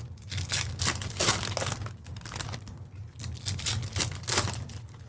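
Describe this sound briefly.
Foil trading-card pack wrappers crinkling and tearing as they are ripped open by hand, in several bursts.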